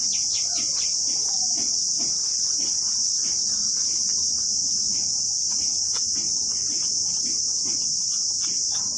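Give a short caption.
Loud, steady high-pitched insect chorus, with faint scattered clicks and ticks beneath it.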